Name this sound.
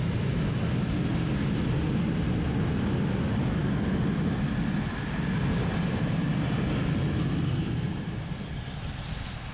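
freight train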